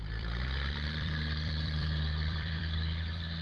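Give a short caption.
GM Futurliner's engine pulling away at low speed.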